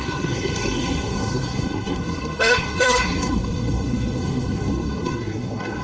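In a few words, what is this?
SUV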